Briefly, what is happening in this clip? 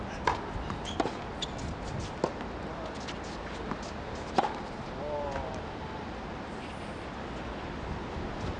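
Tennis ball being hit by rackets and bouncing on a hard court.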